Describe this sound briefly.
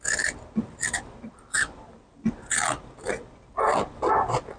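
A child chewing and crunching a crisp snack: short, irregular crunches with brief pauses between them.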